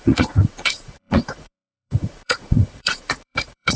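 Computer keyboard being typed on: a faint, irregular run of quick key clicks.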